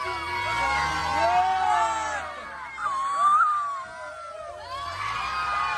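A crowd of many voices shouting and screaming over one another, with a loud high-pitched shout about three seconds in. Under it a low hum rises in pitch about half a second in and again near the end.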